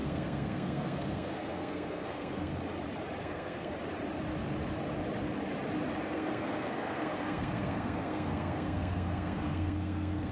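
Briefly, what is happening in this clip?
Passenger hovercraft's engines and twin ducted propellers running as the craft manoeuvres on the pad, a loud steady drone with several low hum tones.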